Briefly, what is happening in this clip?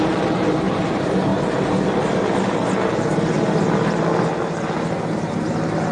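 Helicopter flying nearby.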